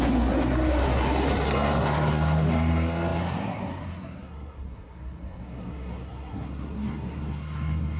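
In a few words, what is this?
semi truck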